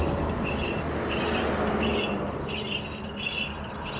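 Steady road and traffic noise heard from a moving car on a highway, with a low engine hum and wind.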